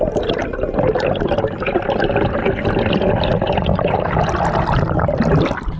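Seawater rushing and bubbling against an underwater camera as it moves, a dense crackling wash that drops away sharply about five seconds in as the camera nears the surface.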